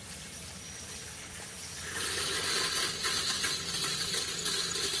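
Electric fuel pump of a 2020 Ford F250 fuel pump assembly running on a 12-volt bench supply, with a low steady hum. Gasoline mixed with air bubbles rushes through the hoses and returns into the pan, and the rushing grows louder about two seconds in as the lines are being purged of air.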